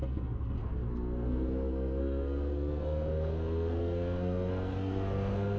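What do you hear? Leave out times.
Renault Mégane 3 RS Trophy 265's turbocharged 2.0-litre four-cylinder, heard from inside the caged cabin under hard acceleration. It revs up again and again, dropping back at each upshift.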